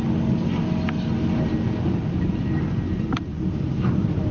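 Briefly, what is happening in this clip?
High-reach demolition excavator running steadily, its diesel engine and hydraulics giving a low rumble, with a few sharp cracks as its crusher jaws break up concrete.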